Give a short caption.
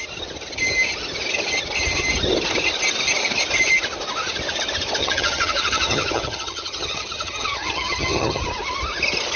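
Electric RC scale crawler driving through wet mud: the high whine of its motor and gearbox rises and falls with the throttle, over the noise of the tyres working through the mud.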